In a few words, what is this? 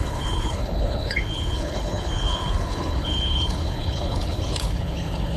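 travel alarm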